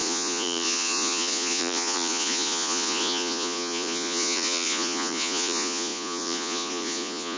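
Chicken masala frying in oil in a pressure cooker pot with a steady sizzle while a ladle stirs it. The masala has cooked to the stage where the oil separates.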